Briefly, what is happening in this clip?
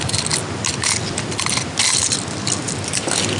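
A series of sharp, irregular clicks and crunching as metal fishing pliers and the treble hooks of a Savage Gear 3D Duck lure are worked free from a largemouth bass's mouth, with handling noise from the fish.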